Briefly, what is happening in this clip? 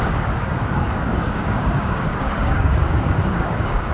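Steady rumble of a business jet's two rear-mounted jet engines at climb power just after takeoff, heavy in the low end.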